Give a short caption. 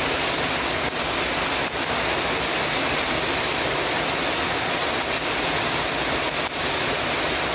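Heavy rain pouring on a metal roof: a dense, steady hiss with no thunder.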